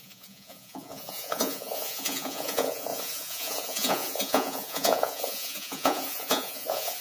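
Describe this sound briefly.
A perforated steel spoon stirring and scraping chopped vegetables around a stainless steel pot, with a light sizzle of the vegetables frying in oil.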